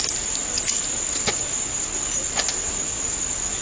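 Steady high-pitched insect chorus, with a few faint clicks, the sharpest about a second in.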